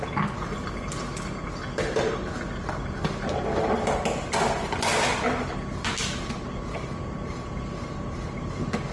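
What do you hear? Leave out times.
Handling noises at a stainless steel kitchen sink: a run of knocks, clicks and plastic rustling over a faint steady hum.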